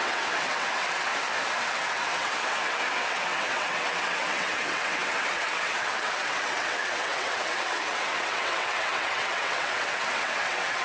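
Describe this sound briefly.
Toy electric trains running on three-rail tinplate track: Marx 1666 locomotives and a tin-lithograph train whose motors and wheels make a steady whirring rattle.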